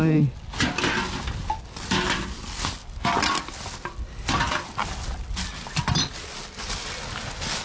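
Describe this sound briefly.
Plastic rubbish bags rustling while drink cans and bottles clink and knock as they are rummaged through by hand, a steady run of short clinks and thunks.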